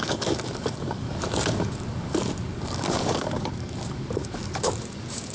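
Hands rummaging through fishing tackle in a box, with irregular clicks, knocks and rustling as items are moved about.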